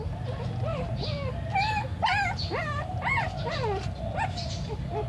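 Young puppies whimpering and yelping in many short squeals that bend up and down in pitch, busiest about halfway through, over a steady low hum.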